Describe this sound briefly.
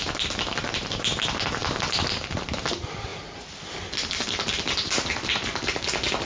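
Rapid hand tapping and patting of a massage on a man's head and shoulders.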